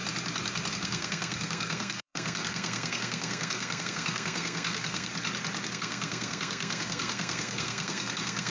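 A six-cylinder Mercedes inline diesel injection pump running on a test bench while it is being calibrated. It gives a steady mechanical drone with a rapid, even ticking. The sound drops out for an instant about two seconds in.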